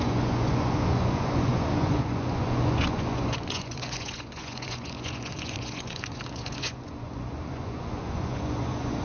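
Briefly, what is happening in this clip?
A steady low motor hum with a constant pitch runs throughout.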